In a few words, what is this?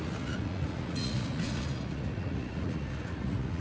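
freight train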